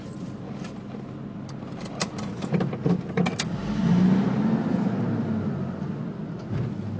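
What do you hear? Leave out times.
Inside a car.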